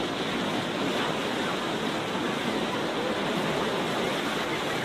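Mediterranean waves washing steadily onto a sandy beach, with faint, distant voices of bathers mixed in.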